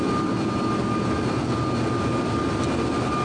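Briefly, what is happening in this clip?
Loud, steady machinery noise of an LNG carrier's dual-fuel diesel-electric engine room: a dense low din with a constant high-pitched whine over it.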